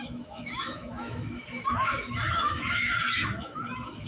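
Children's voices talking and calling out, faint and small-sounding, played back through a phone's speaker.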